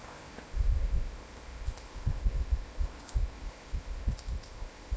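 Computer mouse button clicks: a handful of short, sharp clicks, several of them in quick pairs and a quick cluster of three about four seconds in, with low, dull bumps in between.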